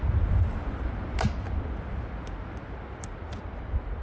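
A sharp click about one and a half seconds in, then three faint ticks, over a low rumble. These are handling sounds from the chainsaw mill's hardware and chain as they are worked on by hand.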